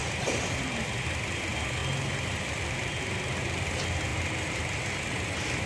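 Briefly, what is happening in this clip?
Honda Jazz GE8's four-cylinder engine idling steadily with its hood open, a low even hum, with a few faint clicks now and then.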